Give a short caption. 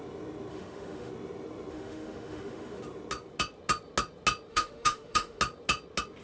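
A hand hammer strikes red-hot steel bar stock on an anvil, seven even, ringing blows, over a steady low rumble of a propane forge.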